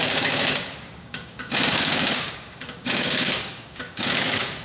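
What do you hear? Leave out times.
Pneumatic impact wrench hammering the lug nuts tight on a car's rear wheel.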